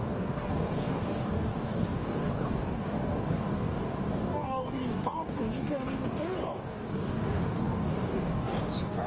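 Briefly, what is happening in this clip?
Steady road and tyre noise with wind from a 1991 Buick Reatta roadster driving at road speed, its 3.8-litre V6 running under the rumble.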